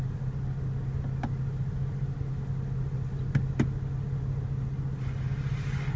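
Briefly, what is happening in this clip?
Steady low hum of a 2014 BMW 435i idling, heard from inside the cabin.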